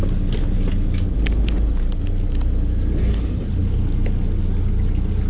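Fishing boat's engine running with a steady low drone. Light clicks and taps of fishing tackle being handled come through, mostly in the first three seconds.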